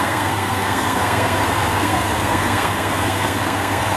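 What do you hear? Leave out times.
HOT7000-series diesel multiple unit idling at a station platform, its diesel engines running with a steady low hum.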